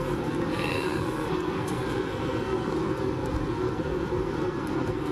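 Steady low rumble and hiss of an engine running while underway, unchanging throughout.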